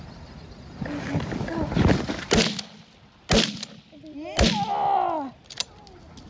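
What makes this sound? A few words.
shotgun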